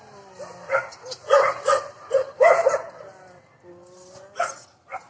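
A dog yipping in a quick run of short barks in the middle, with one more near the end, and whining in between.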